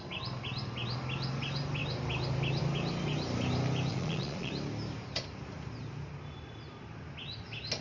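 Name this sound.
bird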